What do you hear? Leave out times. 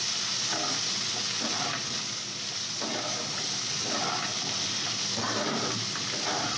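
Potatoes frying in hot oil in a pan, giving a steady sizzle. They are stirred with a spatula.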